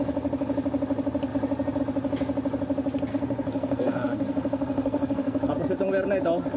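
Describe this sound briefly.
Motorcycle engine idling steadily with an even, fast pulse. Brief voices are heard over it.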